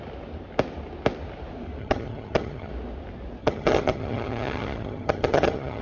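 Fireworks going off at a distance: sharp single bangs every half second to a second, a crackling cluster about three and a half seconds in, and a quick run of four pops near the end.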